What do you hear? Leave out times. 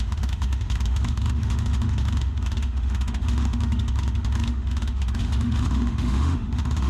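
V8 engine of a Chevy S10 drag truck running loud and revved while held on the transmission brake, the brake holding the truck in place.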